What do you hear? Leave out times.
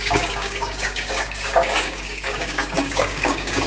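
Milk pouring from a large plastic jug into an aluminium pot, splashing as it fills.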